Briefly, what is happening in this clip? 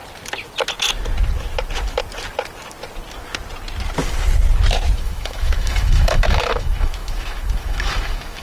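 Small wrench clicking and scraping on the terminal nuts and copper cable lugs of two 6-volt batteries as they are wired in series. The result is a run of irregular metallic clicks and clatters, with intermittent low rumbles.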